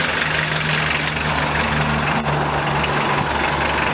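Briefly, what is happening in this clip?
1989 Mitsubishi Pajero turbo-diesel engine idling steadily.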